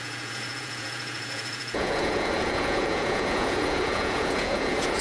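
A metal lathe runs with a steady, fairly quiet hum while it turns a metal index plate. About two seconds in, the sound cuts abruptly to a louder, steady milling machine spindle running with a spot drill, spotting holes in the plate.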